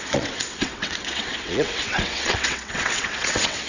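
Cardboard shipping box being handled while a missed strip of packing tape is cut free: several sharp knocks and crackles of cardboard and tape, scattered through the moment.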